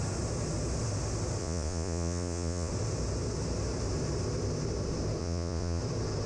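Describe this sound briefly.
Steady engine and airflow noise inside an A-10 Thunderbolt II cockpit in flight: its two General Electric TF34 turbofans give a low rumble under a strong high hiss.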